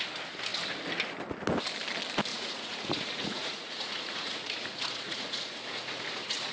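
Large hailstones falling heavily: a steady hiss of stones striking the ground, broken by frequent sharp knocks from individual stones.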